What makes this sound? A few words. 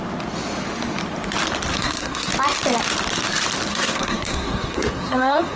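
snack packet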